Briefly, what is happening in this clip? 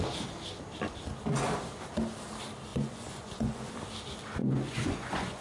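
Hands working yeast dough on a kitchen board: irregular rubbing and pressing with scattered small knocks, over a faint steady hum.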